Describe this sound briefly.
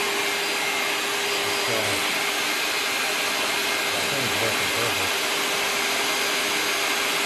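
Table saw spinning a 10-inch Freud glue line rip blade freely at full speed with a steady whine.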